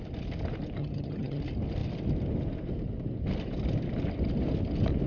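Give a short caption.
Downhill mountain bike at speed on a rough dirt trail, heard from a helmet-mounted camera: wind buffeting and the rumble and rattle of tyres, chain and suspension over the ground.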